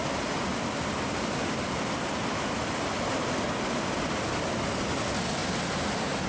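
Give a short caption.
Steady wash of sea surf breaking on rocks.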